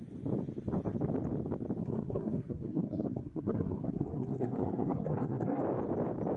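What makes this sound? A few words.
wind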